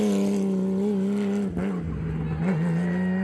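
Rally car engine running hard at high revs, its pitch sagging slowly with brief dips about two seconds in and near three seconds.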